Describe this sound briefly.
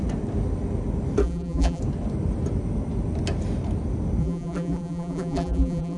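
Ratcheting wrench clicking in irregularly spaced single clicks as it tightens the pressure-tap plug back into a furnace gas valve's outlet port.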